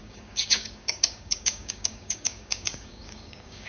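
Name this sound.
mouth clicks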